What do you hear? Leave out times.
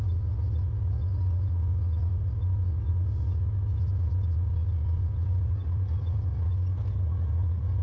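Steady low rumble of a tractor pulling a square hay baler through the field, a constant machine drone with faint steady whines above it.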